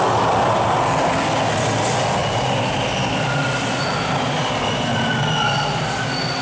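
TTC subway train of T1 cars running in the station with a steady rumble. From about two and a half seconds in, thin high-pitched wheel squeals come and go.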